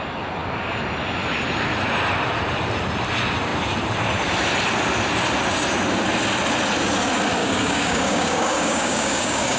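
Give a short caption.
Boeing 737-700 airliner's CFM56-7B turbofan engines on landing approach.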